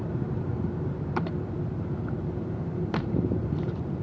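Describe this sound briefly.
Steady low mechanical hum with one fixed tone.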